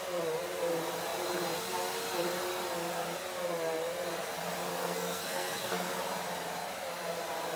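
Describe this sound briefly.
A corded Hoover commercial upright vacuum cleaner running steadily as it is pushed over a carpet mat. Its motor whine dips briefly in pitch now and then.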